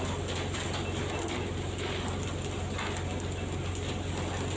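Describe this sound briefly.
A boat engine running steadily with a constant low hum, with irregular knocks and clatter over it.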